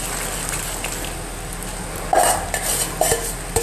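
Sugar syrup bubbling faintly in a steel kadai. A little over two seconds in, a utensil gives a sharp knock against the pan, followed by a run of smaller clicks and knocks as the gram-flour and ghee batter is stirred into the syrup.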